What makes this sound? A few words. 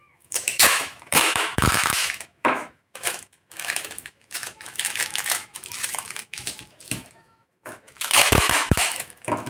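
sticky tape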